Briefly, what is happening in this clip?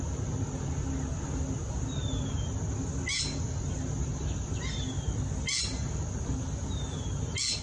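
Red-wattled lapwing calling with loud, strident cries.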